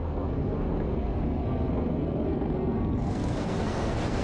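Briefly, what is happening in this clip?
Car driving on a wet road in rain, with a steady low road rumble.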